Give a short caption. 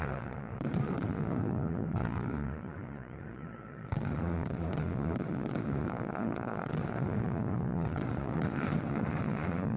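Festive fireworks display: many sharp bangs of shells bursting, over a continuous crackling rumble.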